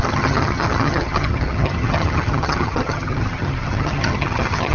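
Pivot Phoenix downhill mountain bike riding a rough, rocky trail: tyres rolling over dirt and stones, the chain and frame rattling with many sharp clicks, and wind rumbling on the camera microphone.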